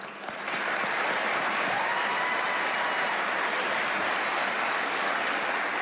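Large audience applauding, building within the first second and then holding steady.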